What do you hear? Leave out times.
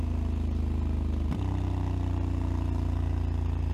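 Honda Africa Twin CRF1100L's 1084 cc parallel-twin engine through its stock exhaust under way, pulling up through the revs and dropping back at each gear change, several times over.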